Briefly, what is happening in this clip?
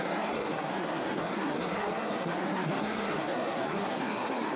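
Steady rushing of flowing river water.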